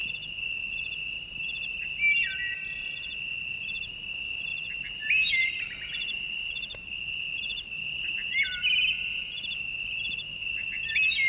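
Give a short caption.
Nature ambience of animal calls: a steady high trill runs throughout.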